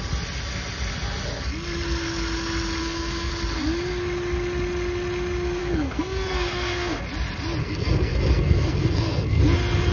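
Huina 1593 RC excavator's electric motors whining at one steady pitch as the boom lowers and the bucket digs, the pitch dipping each time a movement stops and starts again. Later come short whine chirps over a louder low rumble.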